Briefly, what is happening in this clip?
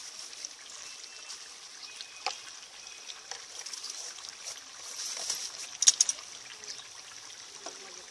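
Meat cooking in a large aluminium karahi pot on a gas stove.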